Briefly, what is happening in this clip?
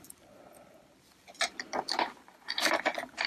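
Hands handling small jewellery-making tools and beads on a work board.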